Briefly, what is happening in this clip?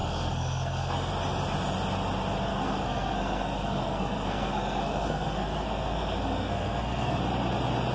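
Diesel engine of a subway work train running steadily.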